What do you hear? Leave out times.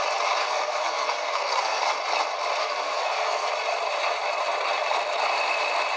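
Steady rattling, rushing noise from a quad-bike ride, with no clear engine note standing out.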